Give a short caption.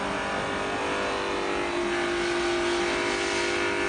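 Glass washing machine running: motors humming and rotating brushes scrubbing upright sheets of glass as they ride the conveyor rollers.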